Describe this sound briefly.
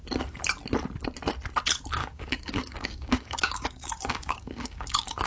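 Close-miked wet chewing and crunching of spicy Korean meat dishes (chicken feet, pork cartilage, intestines), with rapid sticky mouth clicks and smacks.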